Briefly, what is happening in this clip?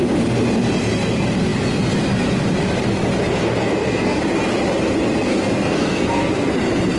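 Double-stack intermodal freight train passing close by at speed: a loud, steady rumble of its cars' wheels running on the rails.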